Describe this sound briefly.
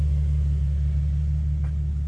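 A 2010 Infiniti G37 coupe's 3.7-litre V6 idling through a catless exhaust and cold air intake: a steady low drone.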